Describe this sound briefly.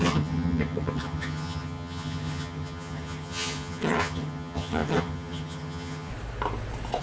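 Handling of cardboard trading-card boxes and a stack of cards: light rustles and clicks.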